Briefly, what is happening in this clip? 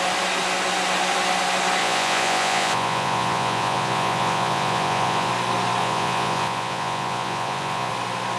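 Small 10-watt electric desk fan blowing air through the fins of an aluminium transmission-cooler heat exchanger: a steady rush of air over a low motor hum.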